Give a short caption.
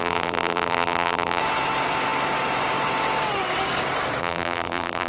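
Tractor front loader's engine running while loading sand into a truck.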